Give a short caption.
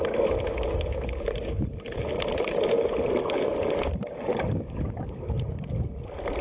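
Muffled, steady water noise picked up by a camera held underwater, an uneven low rush with a few brief dips.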